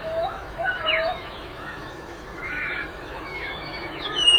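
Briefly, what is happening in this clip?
Pied butcherbird singing faintly: a run of separate whistled notes, several gliding downward.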